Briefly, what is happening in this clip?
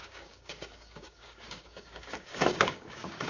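Poles of freshly cut green bamboo knocking and clattering against one another as they are gathered into a bundle, with rustling of leaves and stalks.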